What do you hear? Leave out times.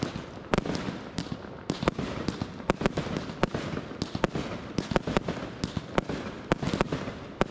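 Fireworks display: a rapid barrage of aerial shells launching and bursting, with dense hissing and crackling.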